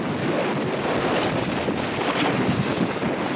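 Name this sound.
wind and snowboard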